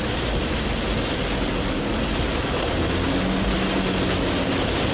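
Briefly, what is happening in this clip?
Heavy rain beating on a Mercedes G300 (W461) and water hissing under and around it as it drives through flooded streets, heard from inside the cabin over the low rumble of its OM642 V6 diesel.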